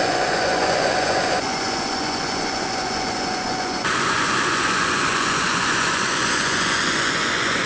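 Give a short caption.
King Tech K-80 model jet turbine running with a high whistling whine over a rush of exhaust noise, heard in several short cuts.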